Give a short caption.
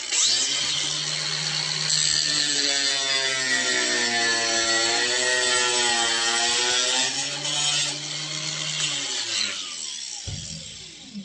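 Angle grinder cutting a wall tile.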